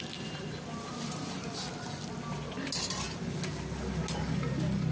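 Boiled radish greens squeezed by hand in a steel colander to press out their water: a soft wet rustle, with three sharp clinks of the metal bowls in the second half.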